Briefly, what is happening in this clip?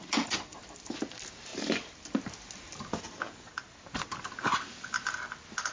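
Small metal engine parts and hand tools being handled on a workbench.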